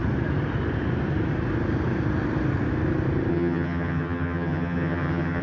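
Steady road traffic noise from motorbike and car engines running close by at a busy city intersection.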